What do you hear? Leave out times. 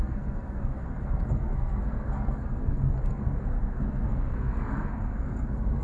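A car driving, heard from inside the cabin: a steady low rumble of engine and tyres on the road.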